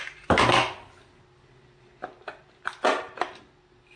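Hard plastic clicks and knocks as the grass-shear blade attachment of a Ryobi ONE+ shear is unlocked and pulled off its handle: a louder knock about half a second in, a few small clicks, then another knock about three seconds in.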